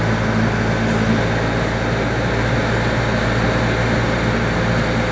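Steady engine and road noise heard from inside a small shuttle bus as it drives along, with a low, even engine hum.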